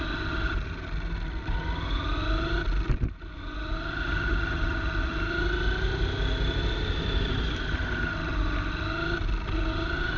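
Electric drive motor and gears of a 1/10-scale F1/10 race car whining, the pitch rising and falling with speed, over a steady rumble of the chassis rolling on the track, heard from a camera mounted on the car. The sound drops briefly about three seconds in.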